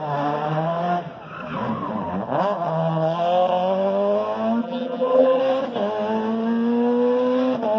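Rally car engine under hard acceleration, its pitch climbing and dropping back at each gear change several times. The sound cuts off abruptly near the end.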